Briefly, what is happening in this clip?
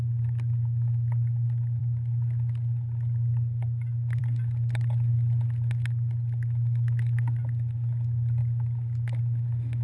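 Ferry engines droning steadily at a low, even pitch, with scattered light ticks over the drone.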